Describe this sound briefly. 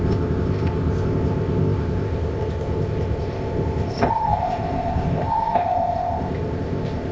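MTR M-train running into a station from inside the car: a steady rumble with a traction-motor whine falling in pitch as it brakes.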